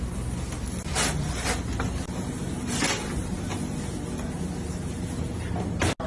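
Steady hum of a pizzeria kitchen with a few light clicks, then two sharp knocks near the end as a metal pizza peel strikes the deck oven.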